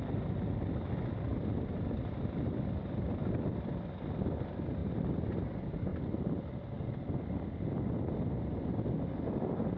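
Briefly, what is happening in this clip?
KTM 690 Enduro R's single-cylinder engine running steadily as the motorcycle rides a dirt singletrack, mixed with wind buffeting on the camera microphone.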